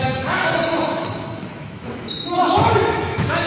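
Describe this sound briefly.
Basketball game sounds in a large gym: a ball bouncing on the hardwood floor, sneakers squeaking in short sharp chirps, and players calling out to each other.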